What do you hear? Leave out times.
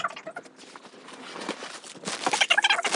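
Close handling noise of tripod packaging: rustling, crinkling and scattered clicks.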